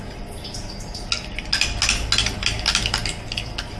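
Steel spoon clinking against a glass bowl while stirring cornflour and water into a paste, a quick, irregular run of light clinks starting about a second in.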